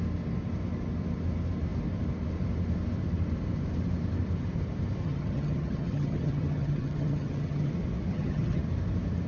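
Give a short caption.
Scania K230UB single-deck bus cruising at a steady speed, heard from inside the saloon: a constant deep rumble from its five-cylinder diesel engine with road and tyre noise. Faint whines drift slowly in pitch through the drivetrain noise.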